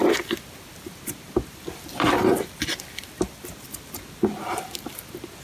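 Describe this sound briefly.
Thick, sticky cornstarch slime being pressed, stretched and folded by hand, giving irregular wet clicks and squelches.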